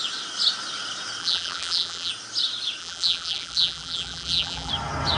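A bird repeatedly giving short, high, downward-sweeping chirps, about two or three a second, over a faint steady background tone; a low hum grows in near the end.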